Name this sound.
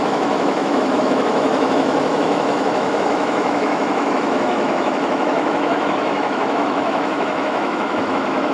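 fire engine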